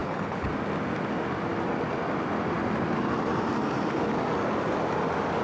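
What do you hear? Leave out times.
O-scale model train running along the track: a steady rumble and hiss of metal wheels on the rails and the drive motor, picked up close by a camera riding on the train.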